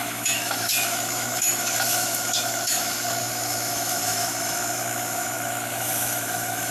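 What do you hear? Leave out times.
Kubota K008-3 mini excavator's diesel engine running steadily, with scattered sharp cracks and knocks as its bucket rips bushes and roots out of the ground.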